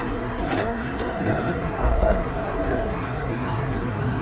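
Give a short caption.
Toshiba multifunction copier running a copy job: the document feeder pulls the originals through while pages print, a steady mechanical whirr with a few clicks and a faint whine that comes and goes.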